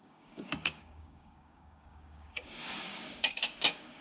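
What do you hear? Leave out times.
Steel spanner clinking and knocking against the steel quick-change tool post and its nut, a few sharp metallic clicks between stretches of scraping and handling noise.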